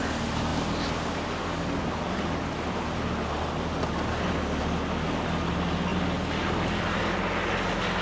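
Austin Champ 4x4's engine running steadily under load, heard from inside the cab, with a constant rushing wash of water and mud as it drives through a flooded, muddy track.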